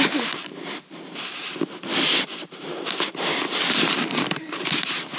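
Handling noise: rustling and scraping as the camera is moved about among blankets, with two sharp clicks, one about two and a half seconds in and one about four and a half seconds in.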